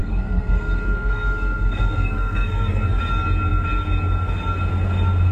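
VIA Rail EMD F40PH diesel-electric locomotive pulling into the station and passing close by, its engine a loud low rumble that grows heavier near the end as the locomotive draws alongside, with a steady high-pitched tone over it.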